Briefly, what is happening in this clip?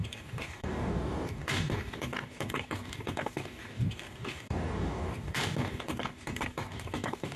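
Toothpaste tubes being crushed under a car tyre: a dense run of sharp cracks and crackling.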